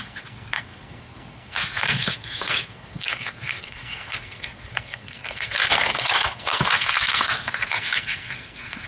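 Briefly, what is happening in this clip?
A sheet of origami paper being folded and creased by hand: bursts of crisp rustling and scraping as fingers press and run along the folds, with short quiet pauses between them.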